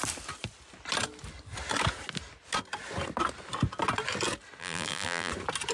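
Mattock blade chopping and scraping into stony soil, a strike about once a second with grit and small stones rattling.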